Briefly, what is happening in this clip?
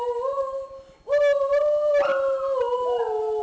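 A small dog howling along with a man's loud singing: three long, drawn-out howls.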